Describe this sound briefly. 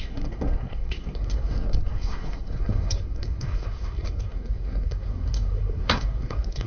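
Close-miked mukbang eating: chewing and crunching of crisp golgappa puris filled with yogurt and Maggi noodles, with many short sharp crunches and wet mouth sounds.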